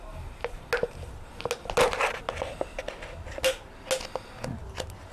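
Thin plastic water bottle clicking and crackling as the point of a pair of scissors is twisted through it to bore a hole: a string of irregular sharp snaps, with a short crinkling stretch about two seconds in.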